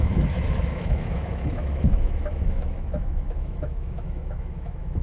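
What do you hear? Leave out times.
DAF XF 480's PACCAR MX-13 straight-six diesel idling.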